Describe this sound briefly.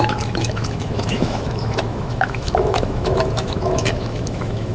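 A pit bull–German shepherd mix dog licking and chewing raw meat from a glass dish: a steady run of wet licks and bites, with teeth and tongue clinking against the glass so that it briefly rings.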